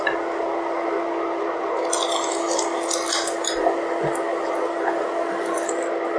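Egg-and-cabbage toast frying in butter in a pan: light crackling sizzles, thickest between about two and four seconds in, over a steady low hum.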